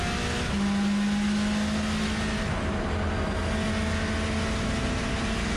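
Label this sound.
car engine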